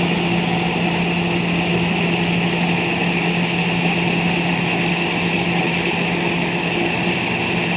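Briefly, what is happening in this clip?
Airbus A320 airliner's jet engines running at taxi idle: a steady whine over a low hum.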